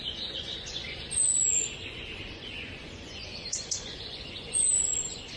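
Birds calling in faint outdoor ambience: a high, thin descending call comes twice, about three seconds apart, over a soft chatter of other birds. A couple of brief clicks fall shortly before the second call.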